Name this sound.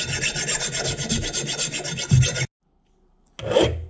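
metal file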